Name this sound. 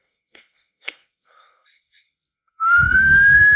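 whistle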